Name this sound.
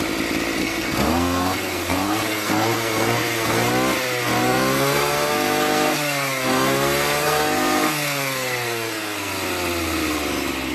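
brush cutter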